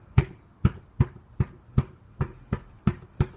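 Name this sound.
basketball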